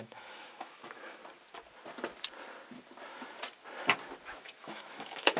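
Footsteps crunching and scraping on loose broken lava rock on a lava-tube floor: irregular crunches, the strongest a little past four and five seconds in.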